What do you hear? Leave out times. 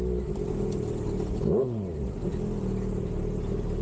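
Kawasaki Z1000's inline-four engine revving hard through a full titanium exhaust.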